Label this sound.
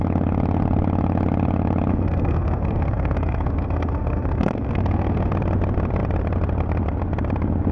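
motorcycle engine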